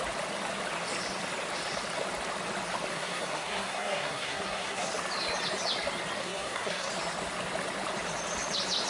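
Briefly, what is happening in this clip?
A small stream running steadily over low rock ledges into a shallow pool.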